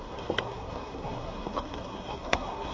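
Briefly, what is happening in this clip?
Bicycles being wheeled out of a lift across a station floor, with a few sharp clicks and knocks from the bikes over a steady low rumble.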